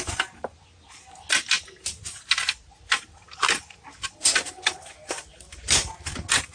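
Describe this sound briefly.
Irregular light clicks and taps from a laptop being taken apart by hand, as its cable connectors and small plastic and metal parts around the motherboard are handled.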